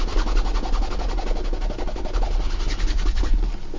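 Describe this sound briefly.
A cloth rubbing over the leather of a Red Wing 9874 work boot, polishing it: a continuous scuffing and rubbing sound.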